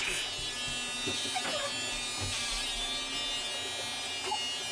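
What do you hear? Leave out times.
Electric hair clippers buzzing steadily as they cut through long hair.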